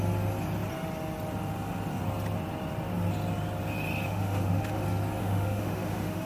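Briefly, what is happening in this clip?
Hydraulic excavator running under load, heard from inside the cab: a steady low diesel engine hum with a hydraulic whine that shifts slightly in pitch as the boom and bucket move snow.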